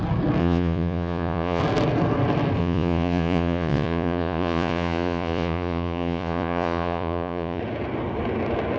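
Fighter jet flying overhead: a steady rush of jet engine noise that slowly fades toward the end.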